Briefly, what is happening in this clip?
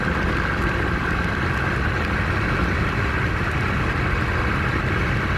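150cc motorcycle cruising at a steady speed on a wet road: an even engine hum that holds its pitch, mixed with wind and tyre noise.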